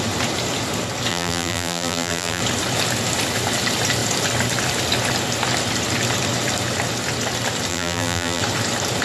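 Panko-breaded shrimp deep-frying in hot vegetable oil: a steady sizzle with scattered small crackles and pops, and one louder snap near the end.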